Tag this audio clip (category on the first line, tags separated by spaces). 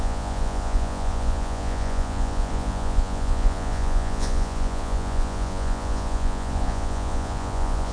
Soundscapes > Nature
nature Dendrophone data-to-sound modified-soundscape phenological-recording field-recording raspberry-pi sound-installation soundscape artistic-intervention